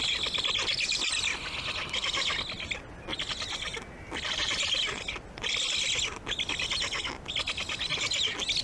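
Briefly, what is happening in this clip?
Birds chirping and calling without a break, many short high calls overlapping, with sharper, louder calls now and then.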